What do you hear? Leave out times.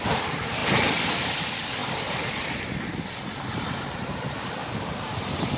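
Rough sea surf at high tide, waves breaking and washing in against concrete sea-wall blocks, with wind buffeting the microphone.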